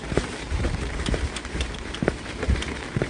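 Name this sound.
footsteps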